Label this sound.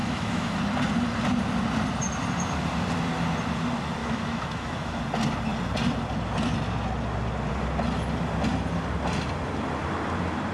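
diesel locomotive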